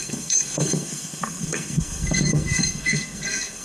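Small metallic clicks and clinks of steel nuts being spun off the studs of an aluminium wheel spacer by hand and set down on a workbench, a few with a brief ringing ting.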